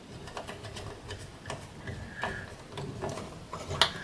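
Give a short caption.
Scattered light clicks and taps from hands handling a 14-gauge wire and fitting it to a contactor terminal in an electrical control panel.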